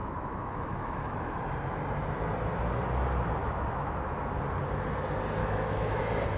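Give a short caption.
City street ambience.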